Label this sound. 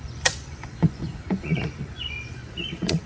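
handling knocks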